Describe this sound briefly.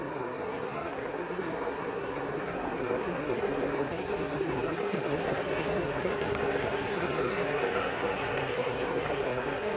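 Wind and road noise while riding a Minimotors Anoa EX+ electric scooter, with the steady whine of its 1000 W brushless DC motor rising slightly as it gathers speed.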